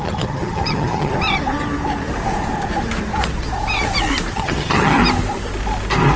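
Wild birds calling over and over in short chirping, gliding notes above a low steady hum, with two brief rough bursts of noise near the end.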